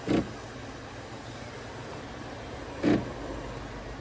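Frothed milk poured in a thin stream into a glass of espresso, over a steady low hum. Two short louder sounds come through, one just after the start and one near the end.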